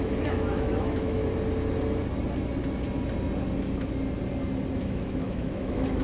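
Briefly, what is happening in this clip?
Bus engine and driveline heard from inside the passenger saloon while under way, the engine note rising as it pulls through the gears.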